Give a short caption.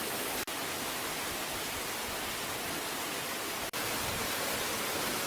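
Waterfall rushing in a steady, even roar of falling water.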